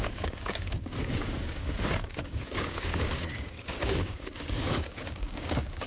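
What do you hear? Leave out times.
Plastic bags and rubbish rustling and crinkling as gloved hands rummage through a bin, in a dense, irregular run of crackles.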